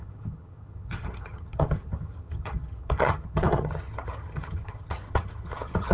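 Cardboard trading-card boxes being picked up and handled on a table: a run of scattered taps and knocks with light rustling, the loudest knocks near the middle.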